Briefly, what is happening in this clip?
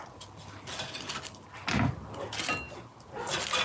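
Scattered sharp clicks and light metallic knocks of wooden chopsticks against a metal wire rack as pieces of fried chicken are picked over.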